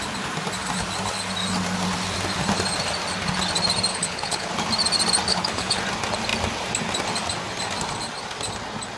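Model train running past on the layout: wheels clicking rapidly over the rail joints over a low steady hum, getting louder about halfway through as the coaches pass closest, then easing off.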